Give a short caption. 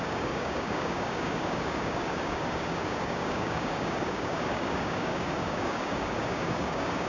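Small waterfall on a stream: water pouring over rocks into a pool, making a steady rushing sound.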